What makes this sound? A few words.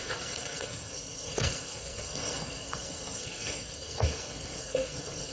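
hand tool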